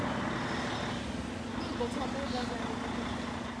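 Street traffic noise: a motor vehicle's engine runs with a steady low hum under a broad roadside rush, with faint voices in the background.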